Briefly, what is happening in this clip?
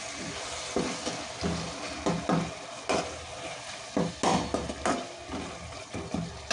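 Onions, tomatoes and curry leaves sizzling in oil in a wide metal kadai as they are sautéed soft.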